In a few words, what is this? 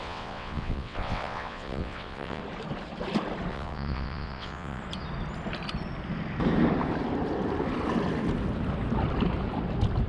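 canoe paddling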